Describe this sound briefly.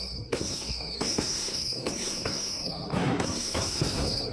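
Fireworks going off.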